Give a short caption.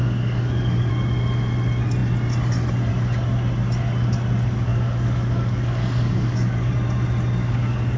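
A steady low hum with a faint wash of running water beneath it, and a few faint ticks.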